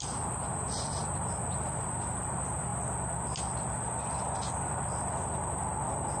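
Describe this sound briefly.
Steady, high-pitched chorus of summer insects.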